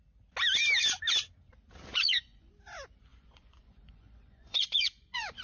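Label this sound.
parakeet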